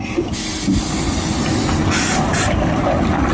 Sound effects > Vehicles
final bus 8
finland, bus